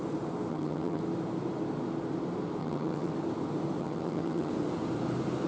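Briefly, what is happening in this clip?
A steady mechanical hum with an even drone from a stationary Hiroshima 1900-series tram (ex-Kyoto streetcar no. 1901) standing at the stop with its onboard equipment running.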